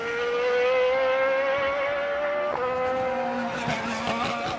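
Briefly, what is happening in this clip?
Endurance race cars accelerating past one after another. Their engine notes climb in pitch and step back down at each upshift.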